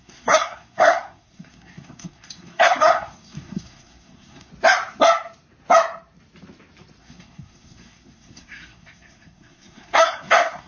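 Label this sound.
dog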